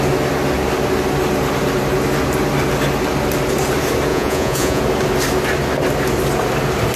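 A steady mechanical hum, with a few faint clicks of dogs' claws and paws on a hard laminate floor as pit bulls wrestle.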